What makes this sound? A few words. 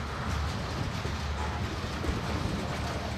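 freight train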